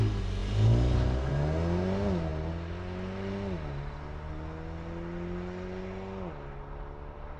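Mercedes-AMG GLB 35 4MATIC's turbocharged four-cylinder at full throttle, accelerating away from a standing start. The note climbs through the gears, dropping in pitch at three upshifts, and grows duller as the car pulls away. Near the end it switches suddenly to a closer, louder engine note.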